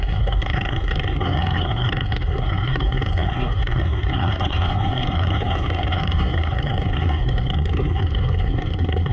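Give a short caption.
Racing engine running hard at steady revs, a continuous buzzing drone with no rises or drops in pitch.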